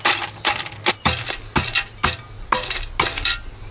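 Cooked, dried oyster shells being broken up in a metal pot by a homemade pounder, a pipe plugged at the bottom: sharp strikes about twice a second, stopping shortly before the end.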